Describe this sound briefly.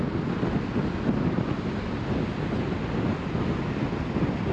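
Steady road and wind noise of a car driving along, an even low rumble with no breaks.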